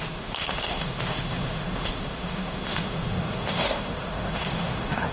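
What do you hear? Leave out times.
A steady high-pitched insect chorus drones throughout. On top of it come scattered sharp clicks and scuffs from a fish and net being handled.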